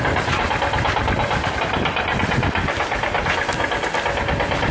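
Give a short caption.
An engine running steadily with a rapid, even pulse.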